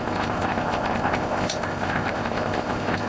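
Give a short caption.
Sukiyaki of beef, mushrooms and vegetables sizzling and simmering in a pot on a portable gas stove: a steady crackling hiss, with a few sharp clicks as chopsticks knock against the pot.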